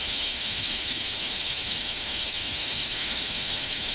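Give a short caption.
Anchovies sizzling as they fry in hot oil in a pan, a loud steady hiss.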